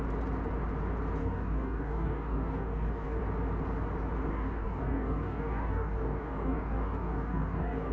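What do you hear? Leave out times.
Steady in-flight cabin noise of an Airbus A321neo heard from a window seat beside the wing: a constant rush of jet engine and airflow over a deep rumble, with a few steady low hum tones.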